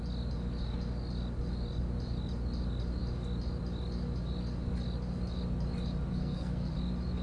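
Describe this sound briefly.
Crickets chirping steadily in a high, rapidly pulsing trill, over a low steady hum.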